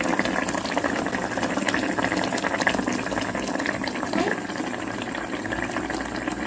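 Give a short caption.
Curry bubbling at a simmer in an open electric rice cooker, a steady crackle of small pops.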